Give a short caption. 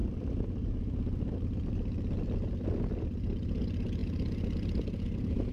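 Motorcycle engine running steadily while riding, heard from the bike itself.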